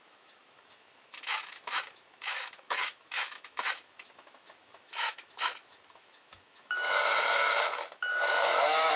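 A run of short buzzes, then the small electric drive motor of an RC boat conversion run up twice by its speed controller, about seven and eight seconds in, each run with a steady whine and a pitch that rises and falls.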